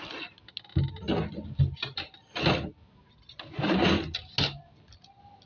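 Crumpled paper pattern rustling and crinkling under the hands as a tape measure and ruler are moved across it. A few sharp taps and clicks come in between, the sharpest just before the end.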